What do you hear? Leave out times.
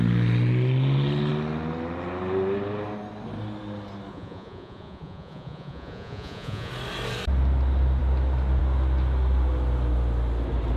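Supercar engines revving in the street.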